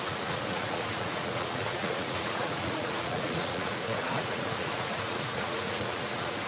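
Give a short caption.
Steady rushing of flowing river water, an even noise with no separate events.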